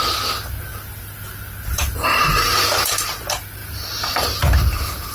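A few faint clicks and scrapes of a hex driver working at a small screw on an RC car, the tool slipping as the screw head rounds out.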